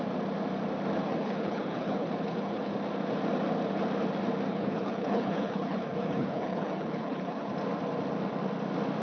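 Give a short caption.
A vehicle's engine running steadily while driving, under a constant rush of road and wind noise.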